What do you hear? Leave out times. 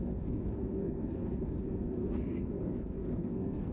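Airbus A320 jet engines spooling up to takeoff thrust, heard from inside the cabin.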